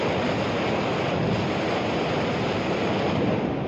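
Mascletà: gunpowder firecrackers and aerial shots going off in such rapid succession that the bangs merge into one continuous loud noise, with no single report standing out.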